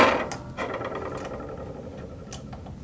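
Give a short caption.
Metal bobbin and bobbin case of a Kenmore 1752 sewing machine being handled and fitted into the machine.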